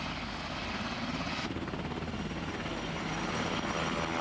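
UH-60 Black Hawk medevac helicopter running close by: a steady rotor chop, with an abrupt change about one and a half seconds in, then a turbine whine that builds and grows louder through the second half.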